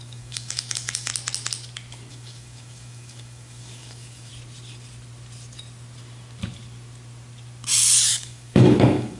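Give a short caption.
Quick metal clicks and rattles from an AR-15 charging handle being worked in the hands as CLP lubricant is worked into its spring-loaded latch, over a steady low hum.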